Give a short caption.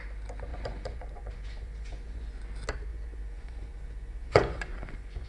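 Light clicks and taps of multimeter test probes and hands working over a circuit board on a wooden table.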